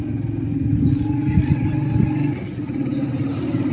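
An engine idling steadily, a low pulsing hum, with a few dull low bumps about halfway through.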